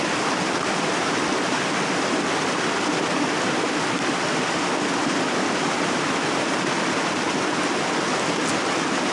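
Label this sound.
stream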